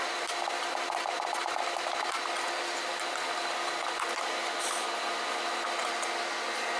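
Flat-blade screwdriver backing screws out of a metal L bracket set in a wooden cabinet: scattered light metal clicks, with a quick run of ticks about one and a half seconds in.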